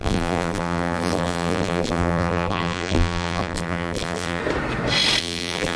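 Clicks and knocks of handling inside a car, with a heavier thump about two and a half seconds in and a short rustle near the end.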